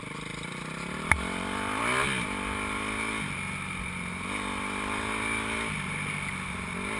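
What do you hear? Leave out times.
Dirt bike engine running while it is ridden, the revs rising and falling over and over as the throttle is worked.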